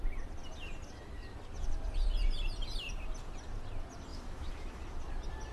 Enregistrement sonore.Quartier du Matarum, CILAOS Réunion. On a ici La Réunion des oiseaux de la forêt avec ceux des jardins, le bull bull de la Réunion (merle-pei) avec le bull bull orphée (merle-maurice, celui qui domine), plus les autres oiseaux tels le cardinal, la tourterelle malgache, les oiseaux blancs et oiseaux verts, les tec tec, au loin, des martins, des becs roses, avec un peu de coq et de chiens, et de la voiture tuning. Par rapport aux années 1990 même saison, cette ambiance sonore s'est considérablement appauvrie en grillons diurnes. Il ya des abeilles. On n'entend pas vraiment de moineaux.
Réunion